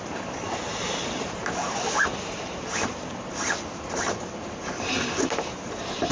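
Gutted 550 paracord rubbing and zipping as it is pulled through and tightened around a knife handle, in a series of short swishes, with one sharp click about five and a half seconds in.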